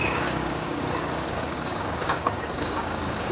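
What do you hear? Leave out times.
A tractor's diesel engine running steadily as the tractor drives along a road.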